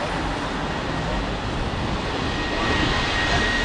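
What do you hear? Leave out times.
Busy city street ambience: steady traffic noise.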